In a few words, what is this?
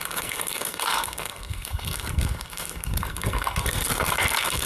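plastic bag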